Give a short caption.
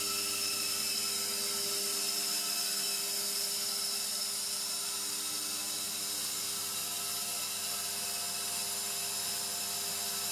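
Atlas Copco ZT 22 oil-free air compressor running steadily: an even machine hum with several steady whining tones over a hiss.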